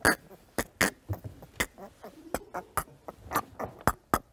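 A man laughing helplessly without words, in short sharp bursts of breath that come irregularly, about two or three a second.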